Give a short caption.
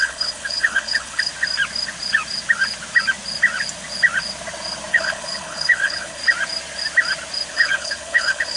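Outdoor animal chorus.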